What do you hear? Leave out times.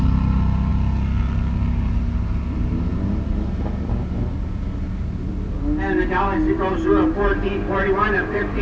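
A pair of drag-racing street cars, a Ford Galaxie 500 and a Mustang, idle at the line.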